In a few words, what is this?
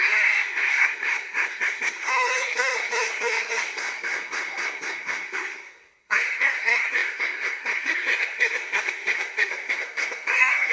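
duck call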